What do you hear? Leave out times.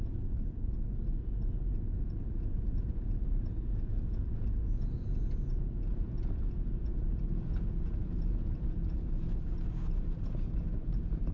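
Steady low rumble of a loaded truck driving at highway speed, heard from inside the cab: engine and tyre noise.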